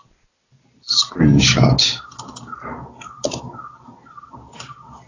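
A short unworded voice sound about half a second in, followed by a run of light computer mouse clicks. A faint steady tone starts near the end.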